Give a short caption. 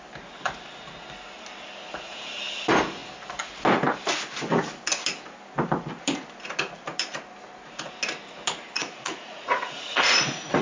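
Wooden mallet knocking a steel rod through a power-drill gear housing to drive out a shaft or bearing.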